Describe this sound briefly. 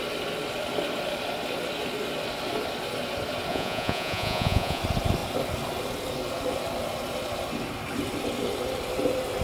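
Bathroom sink tap running a thin stream into the basin, a steady splashing.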